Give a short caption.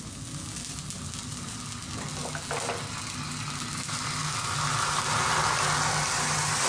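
Food sizzling on a hot teppanyaki griddle.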